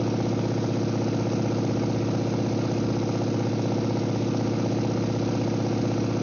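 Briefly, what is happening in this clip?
Steady drone of a light aircraft's piston engine and propeller, heard from inside the cabin in cruise flight.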